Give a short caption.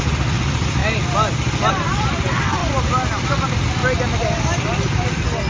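Go-kart engines running with a steady low drone, with people's voices chattering over it.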